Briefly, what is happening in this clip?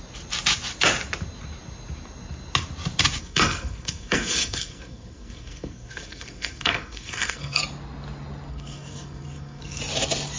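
Kitchen knife slicing an apple on a plastic cutting board: irregular crisp cuts and sharp knocks of the blade against the board, with a few louder knocks.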